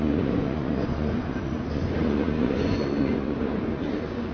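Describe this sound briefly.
A train moving along the platform close by.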